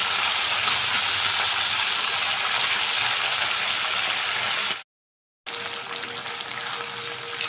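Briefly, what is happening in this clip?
Battered chicken pakoras deep-frying in hot oil in a kadai.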